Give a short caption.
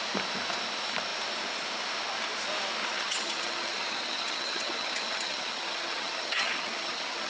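Steady, even hiss and hum of brewery cellar equipment.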